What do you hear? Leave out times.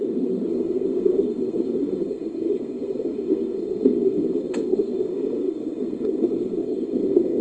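Made-up creature call for an 'African manatee', built from manatee and Desmostylus sound recordings.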